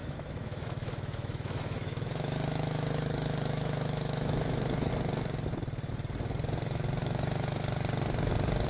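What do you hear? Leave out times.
Motorcycle engine running steadily at low speed.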